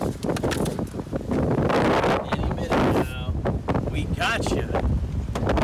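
Heavy wind buffeting the microphone on a small boat under way across the water, coming in loud gusts that peak about two to three seconds in and again near the end.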